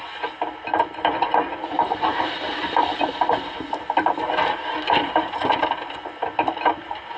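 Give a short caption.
Dense, irregular clicking and creaking from an underwater camera rig shifting on its ropes, picked up underwater.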